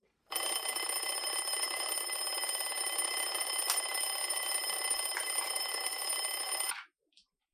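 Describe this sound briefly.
Small alarm clock ringing loudly and continuously.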